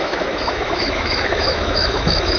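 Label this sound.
nature ambience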